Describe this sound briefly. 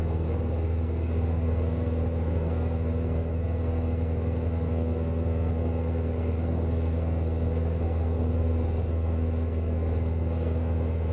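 Piper PA-28's single piston engine and propeller running at takeoff power during the takeoff roll and lift-off, heard inside the cockpit as a steady drone.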